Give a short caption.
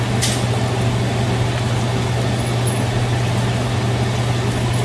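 Butter and minced garlic sizzling steadily in a stainless steel wok, over a steady low hum, with a faint click or two.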